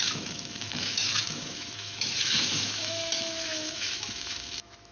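Metal spatula stirring and scraping pieces of beef skin (kikil) through a pan of sizzling chili paste and water, in several strokes. The sound cuts off suddenly near the end.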